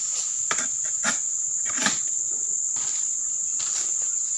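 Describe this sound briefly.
A steady high-pitched insect drone runs throughout. Over it come scattered knocks and a few longer rustling bursts from an oil palm harvesting pole (egrek) working in the palm crown, cutting fronds or fruit bunches.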